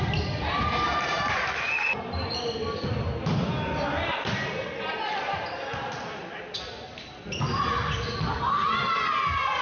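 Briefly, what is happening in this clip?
Volleyball rally in a gym: repeated sharp slaps of the ball off players' arms and hands, with shouted calls between players, echoing in the large hall.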